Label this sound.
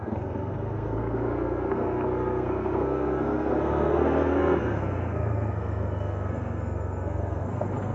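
motorcycle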